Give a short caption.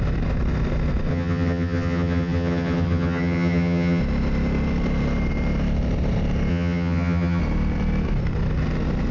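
Motorcycle engine running on the move.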